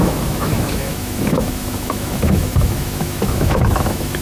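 Scattered knocks and clunks, a few spread over several seconds, with the strongest about one and a half seconds in and again near the end, from workers levering and shifting a timber-laden wagon with long bars, over a low steady rumble.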